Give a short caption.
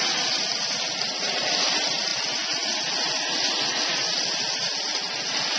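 Pressure washer running with a snow foam lance spraying foam onto a car: a steady, even hiss of spray over the pump.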